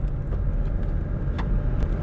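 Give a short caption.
Inside the cabin of a moving Toyota Aygo: its 1.0-litre three-cylinder engine running under road and tyre noise, growing steadily louder as the car gathers speed.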